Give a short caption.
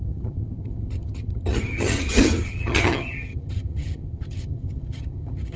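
Kitchen sounds: scattered light clicks and clinks of cookware over a steady low hum.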